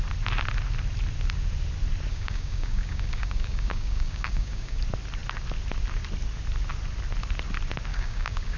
Spankerenseweg, Leuvenheim, Netherlands - Soerensebeek
2x Hydrophones underwater. Water stuff, footsteps and aeroplane.